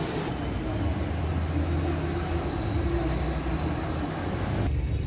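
Road traffic: a steady low rumble of idling and passing vehicle engines. The background changes abruptly about half a second in and again about four and a half seconds in.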